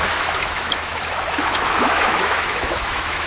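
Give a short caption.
Baltic surf washing over a stone beach.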